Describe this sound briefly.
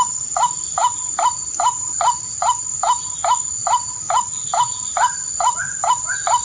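White-breasted waterhen calling.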